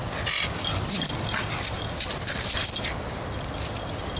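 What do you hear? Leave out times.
Two Keeshond dogs playing: scattered short clicks and scuffles.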